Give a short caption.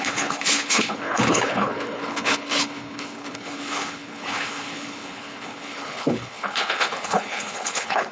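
Clicks, taps and knocks of small hand tools and wire being handled on a wooden desk, in two clusters.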